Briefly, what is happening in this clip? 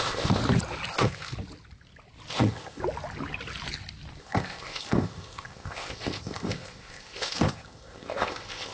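Kayak paddling: double-bladed paddles dipping and splashing irregularly, with water sloshing and the odd knock.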